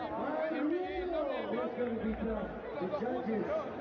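Voices talking over a hall's PA, with crowd chatter.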